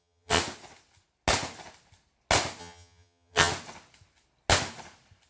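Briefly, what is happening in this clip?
Rifle fire.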